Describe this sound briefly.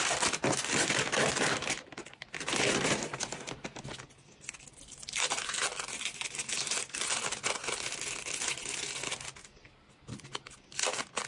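Thin plastic packaging crinkling and tearing in repeated bursts as a resealable wrap pouch is opened and a cheese slice is peeled from its plastic film.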